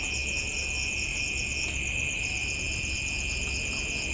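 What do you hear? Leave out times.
Night insect chorus: crickets trilling steadily at several high pitches, one of them pulsing rapidly.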